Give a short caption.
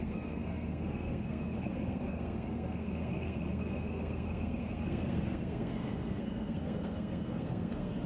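Tokaido Shinkansen Nozomi train running at speed, heard inside the passenger cabin: a steady rumble with a faint, even high whine.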